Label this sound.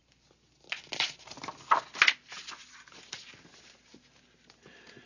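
book pages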